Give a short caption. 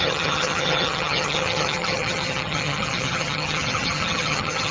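Ford 6.4L Powerstroke twin-turbo V8 diesel idling steadily during an air-in-fuel diagnosis.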